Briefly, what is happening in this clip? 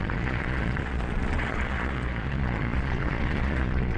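Canyon Strive mountain bike rolling along a gravel trail: a steady crunch of tyres on gravel under a heavy low wind rumble on the action camera's microphone.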